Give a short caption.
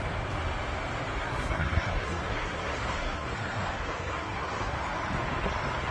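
Steady rush of distant business-jet engines as the jets taxi on the airfield, with wind rumbling on the microphone.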